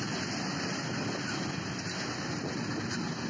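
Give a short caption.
A freight train passing close by.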